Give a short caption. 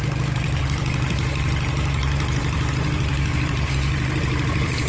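Hunter Outlaw 400 (Regal Raptor Spyder 350) cruiser motorcycle running on its standard exhaust, idling steadily.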